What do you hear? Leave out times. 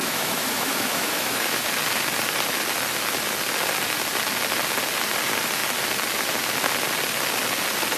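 Heavy rain pouring steadily: a dense, even hiss that never lets up.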